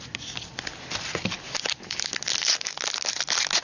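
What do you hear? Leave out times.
Football trading cards flipped through and shuffled by hand.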